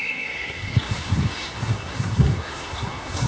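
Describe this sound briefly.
Footsteps on dry grass, a series of soft irregular thuds with light rustling, in a field.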